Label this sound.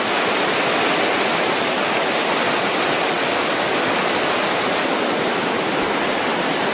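surf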